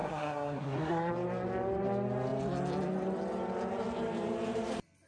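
JAF-F4 formula race cars accelerating through a corner, the engine note climbing steadily. It cuts off abruptly about four and a half seconds in.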